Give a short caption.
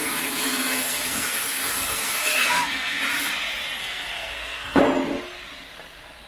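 Angle grinder with a cutting disc slicing through the metal casing of a Range Rover Sport SVR rear silencer.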